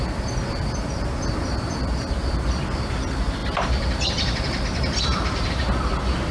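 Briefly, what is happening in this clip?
Outdoor ambience: a steady high-pitched insect trill and a few bird chirps.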